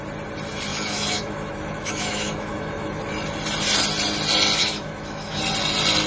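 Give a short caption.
Turning tool cutting a spinning wooden blank on a wood lathe, over the lathe's steady hum.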